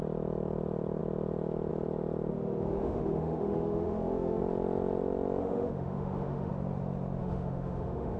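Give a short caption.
Honda Grom's 125cc single-cylinder engine running on the move: a steady drone.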